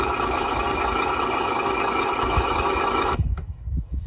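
HG-P602 Cougar MRAP RC truck's sound unit playing a simulated engine idle through its speaker, steady and loud, then cutting off suddenly about three seconds in as the engine sound is switched off. A few light clicks follow near the end.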